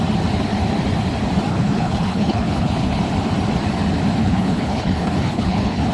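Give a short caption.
Steady rushing of water pouring over a dam spillway, a continuous low rumble and hiss.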